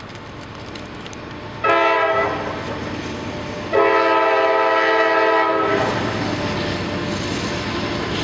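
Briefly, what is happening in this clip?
Norfolk Southern diesel locomotive air horn sounding the grade-crossing signal.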